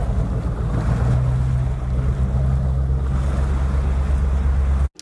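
A boat's engine running with a steady low drone, mixed with wind buffeting the microphone and the wash of open-sea waves. It cuts off suddenly near the end.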